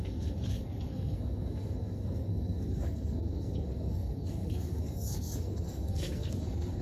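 Steady low rumble of wind buffeting the microphone, with a few faint short high chirps about five seconds in.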